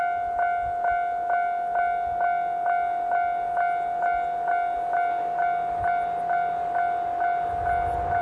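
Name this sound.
crossing bell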